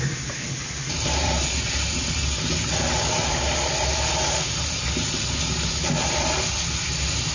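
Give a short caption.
Steady hiss of running water, changing abruptly in character a few times.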